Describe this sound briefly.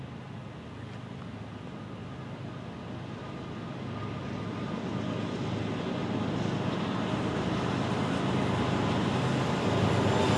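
Diesel freight train approaching and passing behind Norfolk Southern locomotives.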